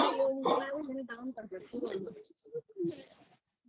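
Indistinct voice sounds and throat clearing coming through a video call, unintelligible and interrupting the talk.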